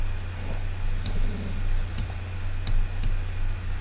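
Computer mouse clicking: four sharp, unevenly spaced clicks over a steady low hum.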